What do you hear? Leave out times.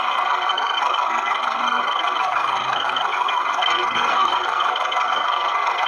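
Steady mechanical running and rattling, like a small motor.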